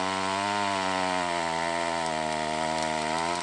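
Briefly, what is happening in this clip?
A vintage (1990 or older) two-stroke chainsaw running at full throttle as it cuts through a squared timber, its engine note wavering under load.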